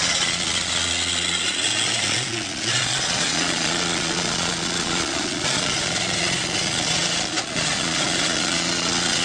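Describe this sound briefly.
Off-road 4x4 engine working hard through mud.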